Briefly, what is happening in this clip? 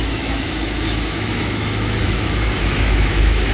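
Volvo EC210D hydraulic excavator working.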